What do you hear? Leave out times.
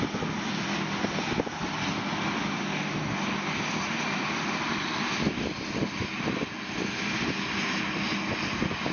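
John Deere combine harvester running as it cuts wheat, a steady diesel engine drone.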